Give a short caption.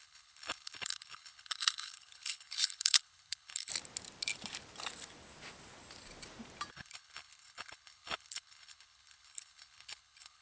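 Garlic being peeled and sliced by hand with a knife.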